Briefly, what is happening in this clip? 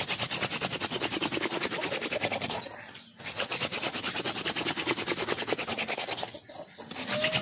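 Wooden hand-drill spindle spun back and forth between the palms, grinding into a wooden board with no notch: a steady dry rubbing of wood on wood for friction fire.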